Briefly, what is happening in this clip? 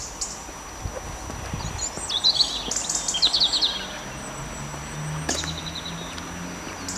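Small songbirds chirping and trilling continuously in many short overlapping calls.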